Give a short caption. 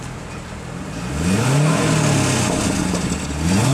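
Chevrolet Corvette C6's 6.0-litre LS2 V8 exhaust idling and being revved in repeated throttle blips, each rising sharply and falling back to idle. The blips come in three clusters.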